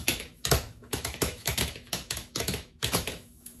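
Tap shoes struck against a hard dance board by hand, giving a quick, uneven run of sharp metallic clicks, several a second.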